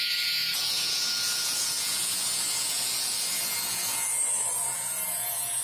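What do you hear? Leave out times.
Delta Unisaw cabinet table saw ripping through a thick board: a steady cutting hiss from the blade over the even hum of the running motor.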